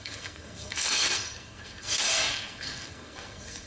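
Handling noise from a metal mic-stand tripod: a brief scuff about a second in, then a single sharp clack about two seconds in as it is knocked or set down on the workbench.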